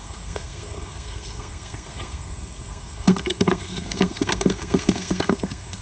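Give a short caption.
Rustling and light tapping in three short flurries.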